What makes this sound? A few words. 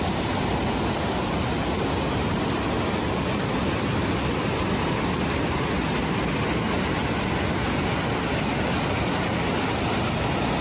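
waterfall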